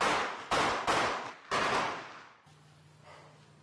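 A handgun fired four times in quick succession over the first two seconds, each shot trailing off. After the shots a faint steady hum remains.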